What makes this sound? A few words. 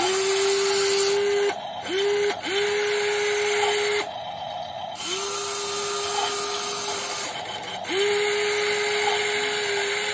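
RC excavator motor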